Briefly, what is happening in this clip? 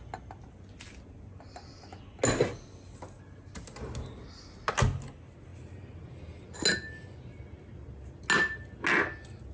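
A glazed ceramic mug and its lid knocking and clinking as they are handled and set down.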